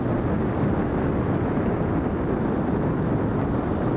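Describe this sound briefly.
Steady wind rushing over the microphone, mixed with the wash of small waves breaking in the surf.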